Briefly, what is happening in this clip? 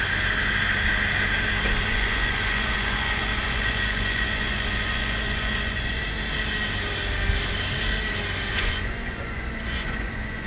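Grapple truck's hydraulic system and engine running as the boom and grapple are worked from the joysticks: a steady high whine over a low engine hum.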